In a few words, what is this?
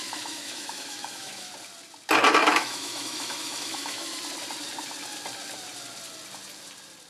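electric motor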